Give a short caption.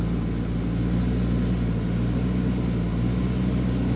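JCB 3DX backhoe loader's diesel engine running steadily as the machine pushes soil with its front bucket, slowly growing louder.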